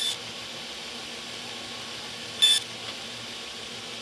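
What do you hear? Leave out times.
Table saw running with a steady hum. Its blade, tilted to 22.5 degrees, cuts three brief grooves across a hard maple block, and each cut is a short high-pitched whine louder than the hum.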